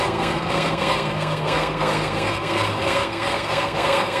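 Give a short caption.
Switch-N-Go hydraulic hoist on a Hino 195 truck working steadily, the truck's diesel engine and hydraulic pump running under load as the hoist arm pulls a steel roll-off dumpster up off the ground.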